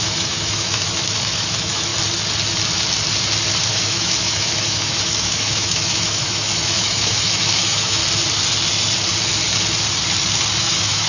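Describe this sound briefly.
Cubes of beef steak sizzling steadily as they sear in a nonstick frying pan, with a steady low hum underneath.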